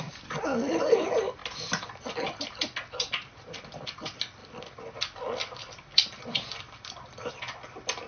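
Pug eating canned tuna from a ceramic bowl: a quick, irregular run of wet smacking and lapping clicks, louder for a moment about a second in.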